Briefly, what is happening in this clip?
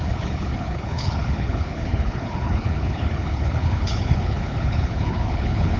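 Diesel engine of a small shunting locomotive (SRT HAS class) running with a steady low rumble as it moves slowly along the track with a coach in tow. A faint high tone comes and goes, and there are a couple of light clicks.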